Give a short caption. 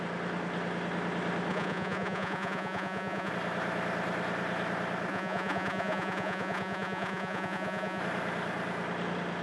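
Kubota L2501 tractor's three-cylinder diesel engine idling steadily.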